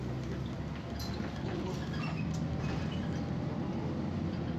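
Inside a BMC Belde city bus on the move: its Cummins ISBe 6.7 inline-six diesel runs with a steady low drone, with road noise and a few short rattles from loose interior parts.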